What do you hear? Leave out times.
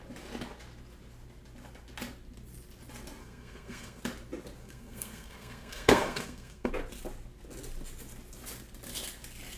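Cardboard shipping box being worked open by hand: scraping and crinkling of cardboard, with a few sharp snaps or knocks.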